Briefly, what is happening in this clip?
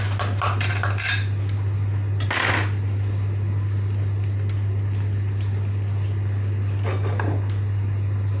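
A metal knife and a wooden spoon clinking and scraping against a glass baking dish as a cheese-topped bake is cut and served.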